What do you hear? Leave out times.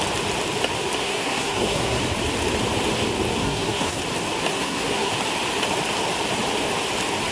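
Steady heavy rain pattering on the eagle nest and the nest camera during a thunderstorm.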